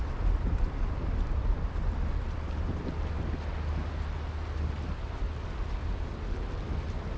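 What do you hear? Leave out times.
Wind buffeting the microphone in uneven gusts with a low rumble, over the steady wash of sea waves on a rocky lava shore.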